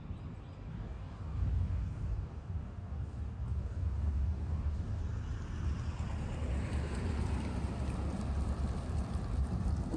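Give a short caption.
Outdoor ambience.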